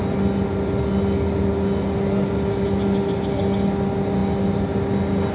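A steady mechanical hum with a constant low drone over a background hiss. About two and a half seconds in comes a short, rapid, high chirping trill, ending in a brief held whistle.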